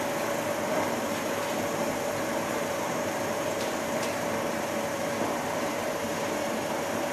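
16mm film projector running: a steady mechanical whir from its motor and cooling fan, with a constant hum.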